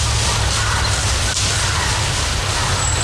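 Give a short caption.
Woodland ambience: a steady low rumble, faint crackles and distant bird calls.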